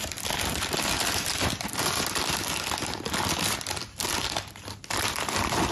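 Plastic snack packet crinkling as it is handled, in bursts with a couple of short pauses, while a small wrapped gift is pulled out from among the snacks.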